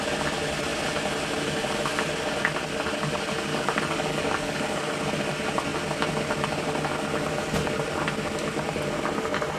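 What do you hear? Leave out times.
Water boiling hard in a tin can, heated by a ceramic power resistor submerged in it: a steady rushing bubble with a steady hum underneath.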